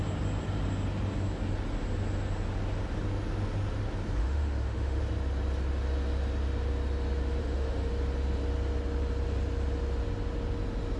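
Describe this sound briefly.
Heavy diesel engines of a dump truck and an asphalt paver running steadily while asphalt is tipped into the paver.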